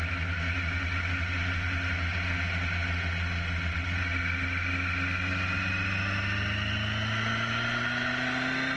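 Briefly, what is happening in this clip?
Sport motorcycle engine heard from a camera mounted on the fairing, under steady wind and road noise.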